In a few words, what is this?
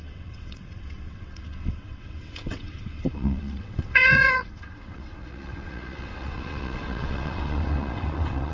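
cat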